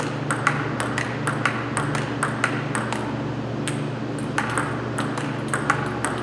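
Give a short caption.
Table tennis balls being struck back and forth: a continuous run of sharp clicks off bats and table, over a steady low hum.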